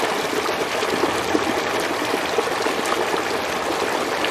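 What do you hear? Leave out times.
Running water, a steady, even rush and trickle that does not change.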